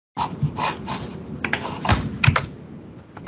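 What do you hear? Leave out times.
Typing on a computer keyboard.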